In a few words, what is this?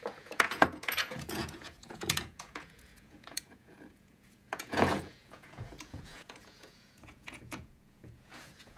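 cooling fan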